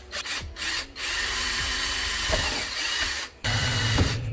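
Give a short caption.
Cordless drill boring through a plastic junction box lid: a few short trigger bursts.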